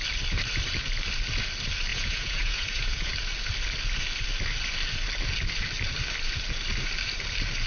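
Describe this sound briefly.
Bicycle ride noise heard through a sealed GoPro Hero2 housing: a muffled low rumble with frequent irregular knocks as the tyres run over the bumpy, leaf-covered path, under a steady hiss.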